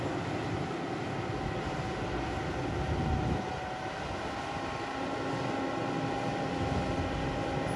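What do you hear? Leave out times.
Caterpillar D6 crawler bulldozer running and travelling over dirt: a steady diesel drone with the clatter of its steel tracks.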